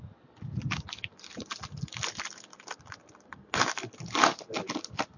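Foil trading-card pack wrapper being crinkled and torn open by hand, a dense run of crackles that is loudest near the end.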